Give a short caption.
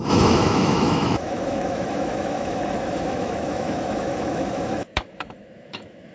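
Metal parts of a compact gas camping stove and a wood-and-steel-rod stand being handled and fitted together: scattered clicks and clinks.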